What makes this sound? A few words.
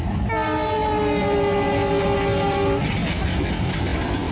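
freight train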